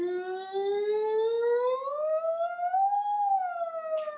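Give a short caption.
A woman's singing voice doing a vocal siren on "sung".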